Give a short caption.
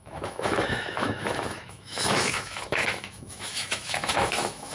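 Rustling and crinkling of a stiff cross-stitch canvas and a plastic mesh pouch being handled and unfolded on a table, with scattered sharper clicks and taps.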